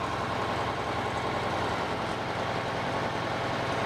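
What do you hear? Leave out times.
Oshkosh M977 HEMTT's Detroit Diesel 8V92TA two-stroke V8 diesel running.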